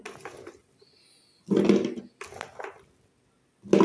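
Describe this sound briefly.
Handfuls of raw green olives being scooped from a plastic basin and dropped into a glass jar.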